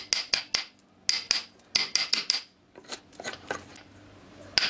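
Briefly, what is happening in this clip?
Hammer striking a steel chisel driven into a wooden stump.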